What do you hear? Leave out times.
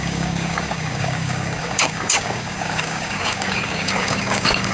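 Labrador retriever puppy playing on gravel with a hand.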